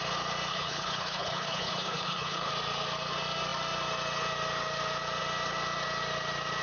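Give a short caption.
BCS 850 walk-behind tractor's engine running steadily while it drives a Berta rotary plow through hard, new sod, with a steady whine over the engine note.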